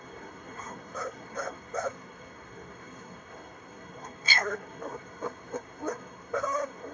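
Young puppies whimpering: a string of short, high, rising-and-falling whines, several quick ones early on and a louder one about four seconds in, followed by a few more. A short muffled noise sounds at the very start.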